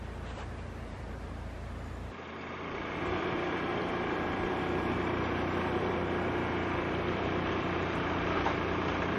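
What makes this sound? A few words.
engine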